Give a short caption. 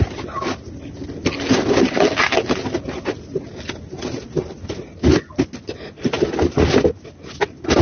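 Cardboard box and plastic-wrapped rubber dumbbells being handled: rustling and scraping.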